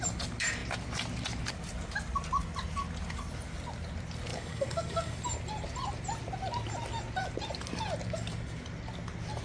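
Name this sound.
puppy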